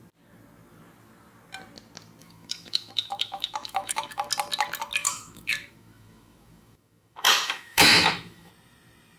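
Cooking oil poured from a bottle into a pan, glugging and splashing in quick uneven pops for a few seconds. Then, near the end, a gas stove burner is lit: two loud rushing bursts as the gas catches, the second longer and louder.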